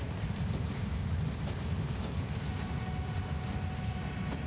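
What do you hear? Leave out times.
Indian Railways passenger train with sleeper-class coaches rolling past the platform: a steady low rumble from the wheels and coaches.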